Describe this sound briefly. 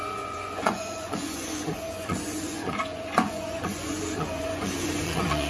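Rhinotec vinyl cutting plotter contour-cutting a sheet of printed sticker labels. Its carriage motors run in short whining tones that start and stop as the knife moves.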